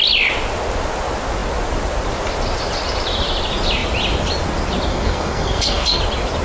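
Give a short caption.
Thrush nestlings begging in the nest.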